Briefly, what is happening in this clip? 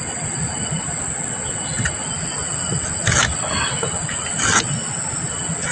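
Steady high-pitched insect drone.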